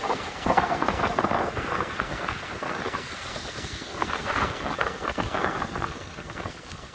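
Gusty wind buffeting the phone's microphone, over the steady rush of heavy surf breaking on the beach.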